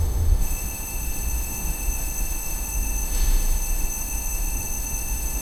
the sound made by a desk lamp with burned-out bulb